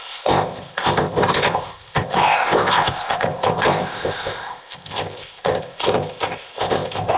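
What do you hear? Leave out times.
Metal scraping, rubbing and irregular clicking of an adjustable wrench and gloved hands on a chrome under-sink angle-stop shutoff valve, as its rebuilt, freshly greased stem is tightened and its handle turned.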